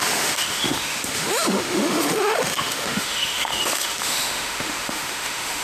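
A camera backpack being opened and a camera taken out on dry leaf litter: rustling and scraping of bag fabric and leaves, with a few sharp clicks, the loudest about four seconds in.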